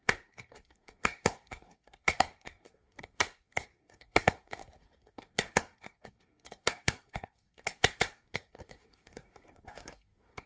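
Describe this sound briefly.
Handheld stapler being squeezed repeatedly, driving staples through a clear plastic file sheet.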